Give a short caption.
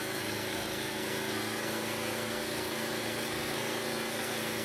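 Old 11 hp Briggs & Stratton gas engine running steadily as it drives an antique log splitter by belt.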